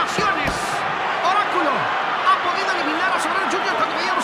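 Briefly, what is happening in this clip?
Wrestling arena crowd shouting and chanting without a break, with repeated dull thuds of bodies and hands hitting the ring canvas.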